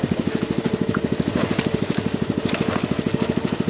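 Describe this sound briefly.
Small engine running steadily with a rapid, even putter, with a few faint clicks over it.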